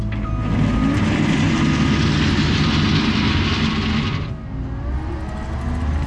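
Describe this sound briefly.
Cat 299D3 compact track loader's diesel engine running under load while it spreads limestone gravel with its bucket.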